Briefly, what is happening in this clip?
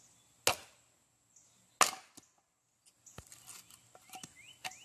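Axe chopping kindling on a wooden chopping block.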